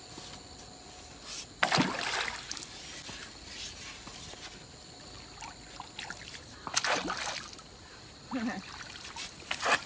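Pond water splashing and sloshing as a bamboo pole beats the surface to drive fish toward a net, in three separate strokes about 1.5, 6.5 and 9.5 seconds in.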